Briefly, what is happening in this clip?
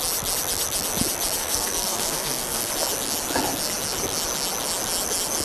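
Steady rush of a fast river, with a fine high-pitched chirring over it and a couple of faint knocks.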